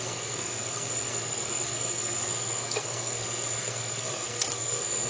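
A CNC mill's VFD-driven spindle runs a tapping head with an M5 roll-form tap as it threads holes, giving a steady machine hum with a faint high whine. Two sharp clicks come through, one about halfway through and one near the end.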